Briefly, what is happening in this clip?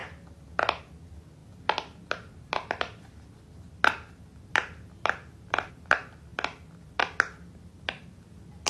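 Silicone pop-it fidget toy bubbles pressed in one at a time, each giving a sharp pop.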